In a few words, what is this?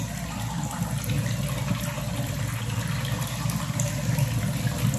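water tap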